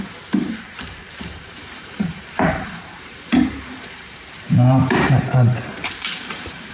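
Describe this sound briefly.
A prawn and vegetable filling frying in a pan, stirred with a wooden spatula: irregular short scrapes and taps against the pan over a faint sizzle.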